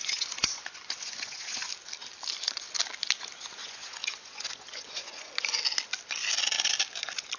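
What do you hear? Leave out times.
Staffordshire Bull Terrier biting and chewing on a frozen icypole, crunching the ice in irregular bouts with short pauses.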